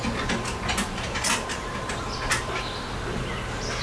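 Payphone keypad buttons and handset clicking faintly as a number is dialled: a handful of short, sharp clicks, the loudest about one and a half seconds in.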